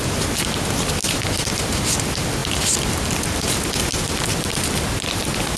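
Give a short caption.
Tissue-foil origami paper being handled and creased by hand, giving faint, irregular crinkles and light ticks.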